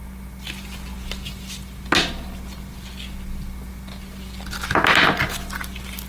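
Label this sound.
oyster shell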